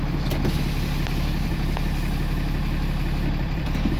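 The 6.7-litre Cummins inline-six turbo diesel of a 2018 Ram 2500 idling steadily, heard from inside the cab.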